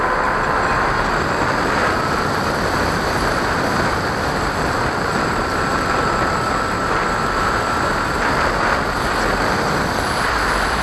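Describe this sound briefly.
RC airplane's motor and propeller in flight, heard from the onboard camera with a steady rush of wind over the airframe.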